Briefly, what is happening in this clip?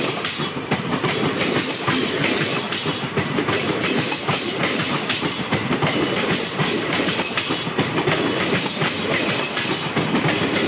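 Passenger coaches of an express train running past at speed: a steady, loud noise of wheels on the rails.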